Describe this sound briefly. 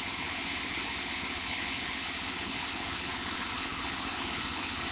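Large vertical band saw running steadily while ripping a teak board.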